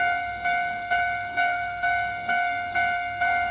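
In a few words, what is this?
level crossing bell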